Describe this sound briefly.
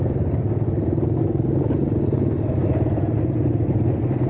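Motorcycle engine running steadily at low speed, heard close up from the rider's own bike as it rolls along a rough dirt lane.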